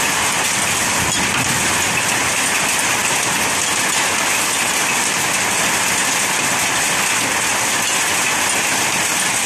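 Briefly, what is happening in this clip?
Heavy downpour of rain mixed with hail: a loud, steady hiss with a dense patter of small, sharp hailstone impacts throughout.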